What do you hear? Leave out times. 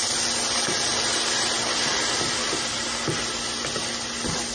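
Riced cauliflower and mixed vegetables sizzling in a large skillet while a wooden spoon stirs them.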